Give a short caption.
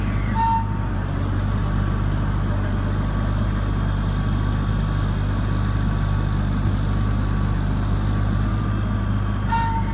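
Heavy crane's diesel engine running steadily with a low drone. Three short, sharp sounds cut through it, each with a brief tone.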